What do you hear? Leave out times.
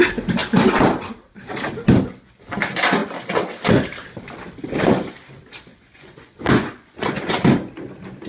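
Pit bull biting into balloons.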